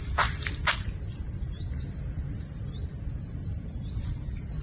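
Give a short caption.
Steady, high-pitched chorus of insects, a continuous fine trill, with a few short clicks and taps scattered through it.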